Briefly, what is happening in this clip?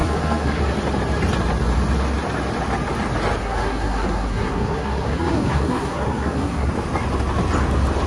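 Shantui bulldozer working, its diesel engine running with a deep, steady rumble. A few sharp knocks come through.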